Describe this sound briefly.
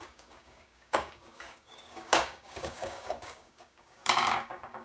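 Plastic snap clips on an HP 24ES monitor's back cover popping loose as the cover is pried off with a plastic pry tool and a flat screwdriver: a long run of sharp, irregularly spaced snaps and clicks, some in quick clusters, with plastic scraping between them.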